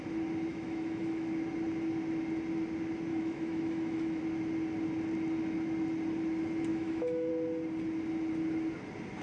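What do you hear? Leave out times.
Airliner cabin noise in a parked Boeing 767-300ER.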